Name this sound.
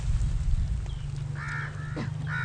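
crow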